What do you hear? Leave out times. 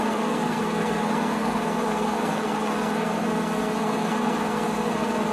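Home-movie film projector running: a steady, unchanging mechanical hum.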